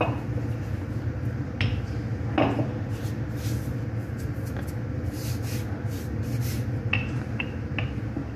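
Wooden rolling pin rolling out bread dough on a floured, plastic-covered table: soft rubbing, with a few sharp clicks and taps as the pin is handled and set down, three close together near the end.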